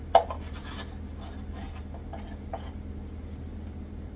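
Measuring spoon scooping MSG from a plastic jar and tipping it into a food processor bowl: a light click about half a second in, then soft scraping, over a faint low hum.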